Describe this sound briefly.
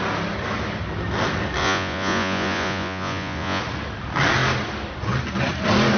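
Monster truck engines revving hard in repeated surges, rising and falling in pitch, loud throughout and echoing in an enclosed arena.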